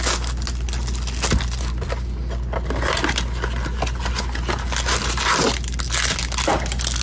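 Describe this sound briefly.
Plastic wrapping of Topps 2020 Series 2 baseball card blaster boxes and packs being torn open and crinkled by hand: irregular rips and crackles throughout, over a steady low hum.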